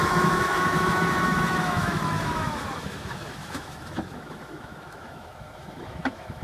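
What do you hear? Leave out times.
Engine running steadily.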